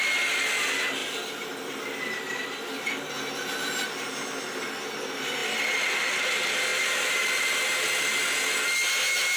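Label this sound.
bandsaw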